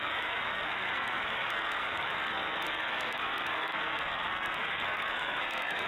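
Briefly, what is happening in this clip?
O.S. 49-PI Wankel rotary model engine running steadily in flight, heard through the onboard camera's microphone as a loud, harsh, saturated buzz with wind rush. Its pitch shifts only slightly.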